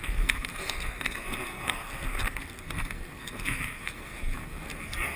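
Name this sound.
footsteps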